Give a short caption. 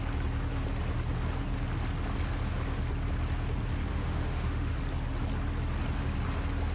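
Outboard motor running at a steady cruising speed, a constant engine hum under the rush of water along the hull and wake.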